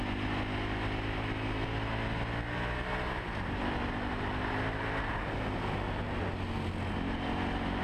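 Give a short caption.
Motorcycle engine under way on a winding road, its pitch climbing as the rider accelerates and dropping as he shifts or eases off, several times over.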